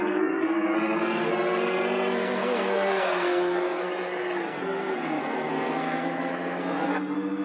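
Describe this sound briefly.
Honda four-cylinder car engine heard from inside the cabin under hard acceleration: its pitch climbs through each gear and drops at every upshift, several times over.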